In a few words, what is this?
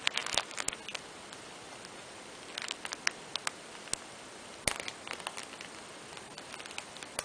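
cat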